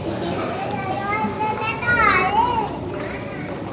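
A young child's high voice, calling or babbling with no clear words, sliding up and down in pitch and loudest a little after two seconds in.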